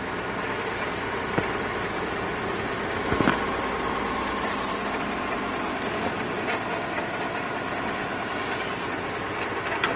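Steady drone of a tractor-trailer truck's engine and tyre noise heard inside the cab while driving slowly on a snow-covered highway. A few brief knocks come about one and a half, three, and nine and a half seconds in.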